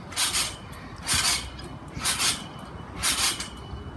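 Someone bouncing on a trampoline: a short swishing rustle of the mat and springs about once a second, five times in all.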